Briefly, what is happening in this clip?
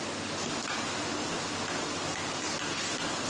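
Kitchen knife scoring a soft slab of rice-flour sweet in an aluminium pan, the blade knocking the metal pan in light, irregular clicks over a steady background hum.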